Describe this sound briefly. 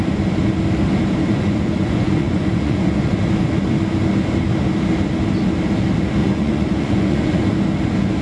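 Steady cabin noise of a Boeing 767-300ER on approach: jet engines and airflow heard through the fuselage from a window seat over the wing, with a few steady humming tones.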